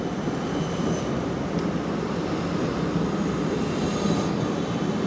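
Electric low-floor tram passing close by, its wheels running along the street rails in a steady noise that grows slightly louder as it comes alongside, with faint high squeals from the wheels.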